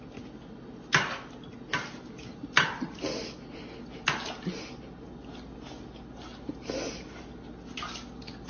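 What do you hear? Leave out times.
A dog dipping its muzzle into water in a stainless steel bowl.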